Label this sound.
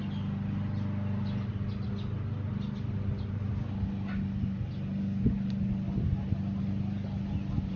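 motor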